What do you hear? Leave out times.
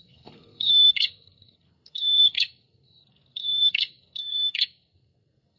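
Ashy tailorbird (prenjak kepala merah) singing a steady series of loud, short whistled notes, each clipped off with a quick downward flick.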